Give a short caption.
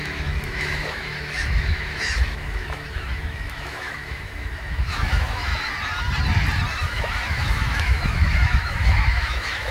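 A flock of geese honking continuously in flight, many calls overlapping.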